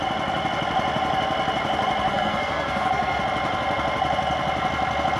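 Engine running steadily with a dense, rapid rattle and a steady drone.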